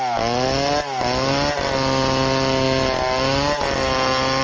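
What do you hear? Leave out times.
Two-stroke chainsaw ripping lengthwise along a log in a freehand milling cut, running at a steady high pitch.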